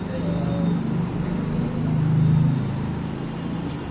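Low, indistinct voices talking off the microphone over a steady low rumble of room noise.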